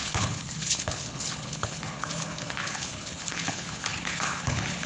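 Scattered sharp knocks and taps of a basketball game on an outdoor concrete court, ball bounces and footfalls at irregular spacing, over a steady low hum.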